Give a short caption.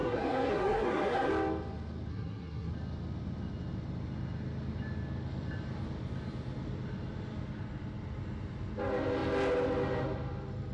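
Diesel locomotive horn blowing a series of blasts over the low rumble of the locomotive's engine.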